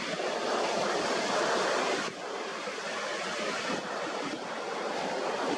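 Sea surf washing, a steady rushing hiss that drops a little just over two seconds in.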